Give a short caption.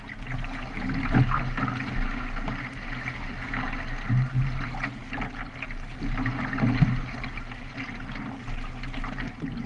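Water splashing and trickling around a K1 racing kayak as it is paddled, a steady wash with irregular sharper splashes.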